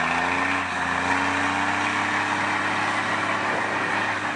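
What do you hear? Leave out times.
Scania 124L 420 tractor unit's straight-six diesel revving hard in a burnout, its rear drive tyres spinning and squealing on the asphalt.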